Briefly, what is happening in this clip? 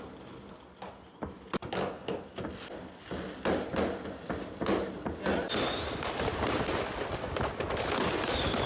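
Fireworks and firecrackers going off.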